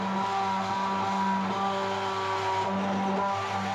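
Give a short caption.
Hand-held immersion blender running steadily in a pot of vegetable soup, puréeing it into a cream: a continuous, loud electric motor whine.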